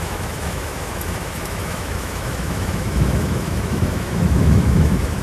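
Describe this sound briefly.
Steady rain falling during a thunderstorm.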